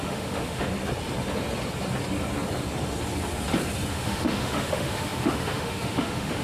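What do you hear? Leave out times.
Train running along the line.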